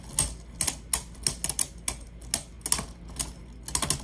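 World Spriggan and Brave Valkyrie Beyblade tops spinning in a plastic stadium and knocking into each other. Their clashes make a fast, irregular run of sharp clicks that come thicker near the end.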